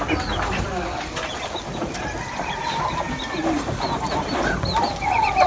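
Poultry calling in a Muscovy duck pen: runs of short, high chirps repeated several times a second, over lower calls.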